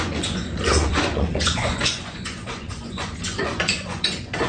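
Close-up eating sounds of two people having noodles and cold soup: wet slurping and chewing in a quick irregular run of short noises, with a few light clicks of spoons and chopsticks on bowls.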